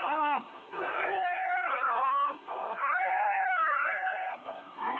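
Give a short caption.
Newborn pit bull puppies squealing and whimpering, several at once, in short cries that rise and fall in pitch with hardly a pause between them.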